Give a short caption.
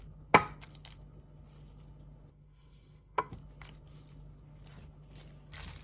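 Serving spoon knocking against a plate and pan while egg noodles are dished up.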